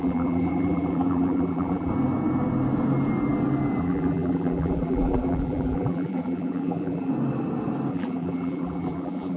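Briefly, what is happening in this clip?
A 1/10-scale RC tank running.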